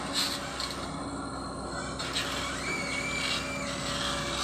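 Caterpillar 312 excavator's diesel engine running steadily under load as the bucket digs into and lifts a load of soil, with a brief thin high whine about three seconds in.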